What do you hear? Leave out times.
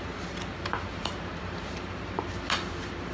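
Tarot cards being handled and dealt out one at a time.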